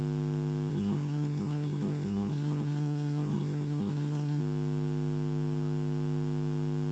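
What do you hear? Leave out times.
Steady electrical mains hum with evenly spaced overtones, picked up by the microphone or recording chain.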